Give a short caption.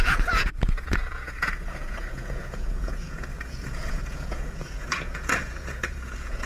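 Skateboard tricks on pavement.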